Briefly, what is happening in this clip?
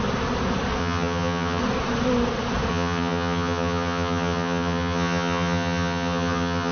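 A honeybee swarm buzzing: the dense, steady hum of thousands of bees in flight and crowding together as the colony swarms.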